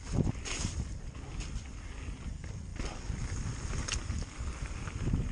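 Mountain bike riding down a loose gravel trail: wind buffeting the onboard camera's microphone as a low rumble, over tyres crunching on gravel and scattered clicks and rattles from the bike.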